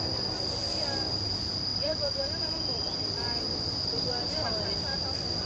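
Insects keeping up one steady, high-pitched drone, with faint voices now and then behind it.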